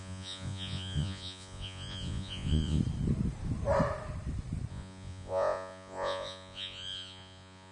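Wild birds calling: repeated short arched chirps, and three lower, harsher calls between about three and a half and six and a half seconds in. A low rustling rumble runs under the first half.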